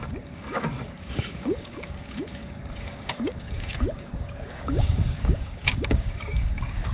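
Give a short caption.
Water gurgling and lapping against a small boat, over a steady low rumble.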